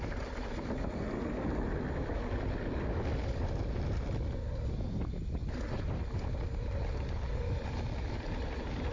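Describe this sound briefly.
Steady loud wind rush over an action-camera microphone, mixed with the rumble of a YT Jeffsy 29 mountain bike's knobby 29-inch tyres rolling fast over a dirt trail during a descent.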